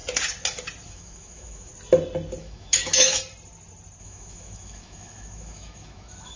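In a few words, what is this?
mixer jar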